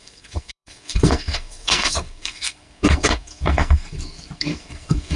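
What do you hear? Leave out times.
Small plywood parts and dowels being handled: about a dozen uneven knocks and scrapes of wood on wood as pieces are picked up, set down and pressed together on a hard floor.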